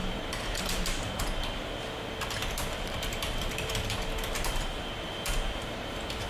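Soft computer keyboard typing: quick, irregular keystrokes throughout.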